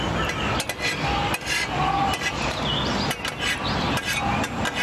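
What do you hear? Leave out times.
Hot oil sizzling and crackling around a large batter fritter deep-frying in a wok, with many sharp pops. A metal ladle spoons oil over the top and scrapes the pan now and then.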